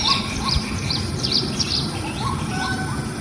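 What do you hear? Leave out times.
Birds chirping in quick repeated runs of high notes, with a string of short lower notes, over a steady outdoor background noise.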